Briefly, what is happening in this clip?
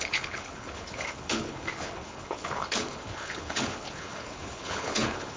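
Ice cubes clinking against the side of a small whisky glass as it is swirled: a run of small clicks.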